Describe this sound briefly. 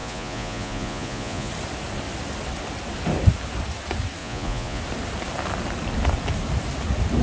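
Heavy rain falling steadily, with thunder.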